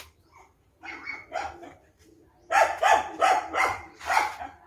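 Dog barking: a few softer barks, then a quick run of about five loud barks in the second half.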